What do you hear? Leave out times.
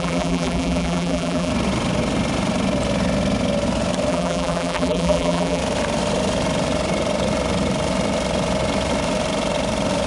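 Tohatsu MFS-3.5A single-cylinder four-stroke outboard motor running steadily, warmed up, at only a little more than idle with its lower unit in a test barrel of water.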